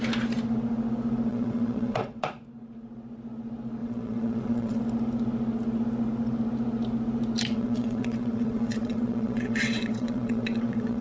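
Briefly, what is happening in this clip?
Eggshells knocked sharply against a hard edge to crack them.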